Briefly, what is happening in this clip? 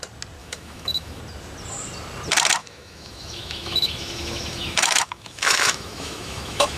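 Camera shutters clicking, singly and in quick runs of two or three, at irregular intervals. Birds chirp faintly underneath.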